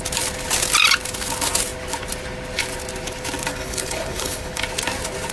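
Pieces of corrugated cardboard being handled and fitted together by hand: a short scrape about half a second in, then scattered light taps and rustles.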